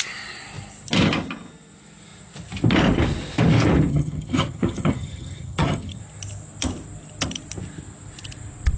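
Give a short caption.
Metal clanks and knocks as a driveshaft yoke and hand tools are handled on a steel pickup tailgate, coming in several clusters with quiet gaps between.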